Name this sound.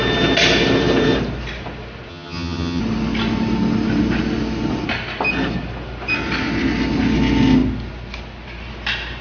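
laser cutter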